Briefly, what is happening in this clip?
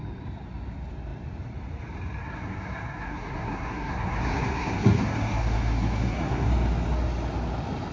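A heavy truck passing close by on the road.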